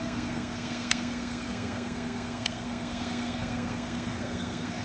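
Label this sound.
background hum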